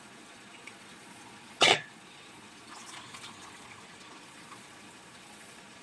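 Wet grated coconut being poured into a steel strainer and pressed by hand to squeeze out coconut milk, faint and wet. One short, loud sound cuts in about two seconds in.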